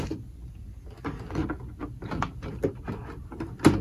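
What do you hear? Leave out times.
Irregular clicks, taps and knocks of an RC crawler's body shell being fitted onto its chassis and the truck handled by hand, a few louder clacks among softer rustling.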